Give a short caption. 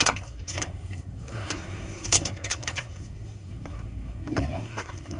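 Irregular light clicks and rattles of a steel accelerator cable sliding and knocking against brackets and engine-bay metal as it is pulled out by hand, over a steady low rumble.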